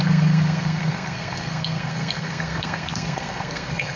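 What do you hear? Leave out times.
Spinach pakodas (palak bhaji) frying in hot oil on medium heat: a steady sizzle with small crackling pops.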